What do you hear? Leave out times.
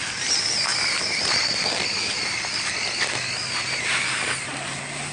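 Electric drive motor and gearbox of a 1/10-scale RC rock crawler whining as it climbs, the pitch rising and falling with the throttle. Scattered clicks and crunches come from its tyres and loose stones on the rocks.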